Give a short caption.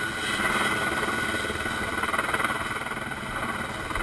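Bell 206 JetRanger helicopter hovering overhead: a steady turbine whine over the rotor and engine noise, swelling and easing slightly in loudness.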